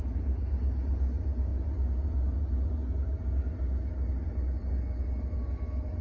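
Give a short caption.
Genesee & Wyoming freight train passing close by: covered hopper cars rolling along the rails with a heavy, steady low rumble.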